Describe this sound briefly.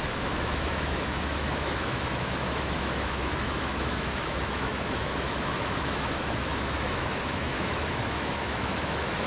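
River rapids rushing over and around boulders, a steady, unbroken roar of white water close to the microphone.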